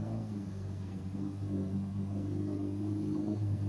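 Off-road 4x4's engine running at steady revs.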